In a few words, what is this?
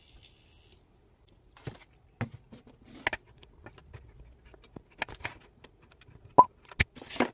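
toy motor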